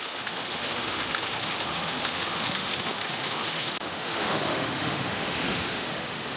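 Steady rushing water noise. It changes character about halfway, swells a little, then fades and cuts off shortly before the end.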